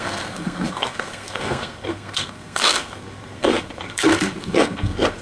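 A person chewing food close to the microphone: a string of short sharp crunches and mouth sounds, the loudest about two and a half seconds in.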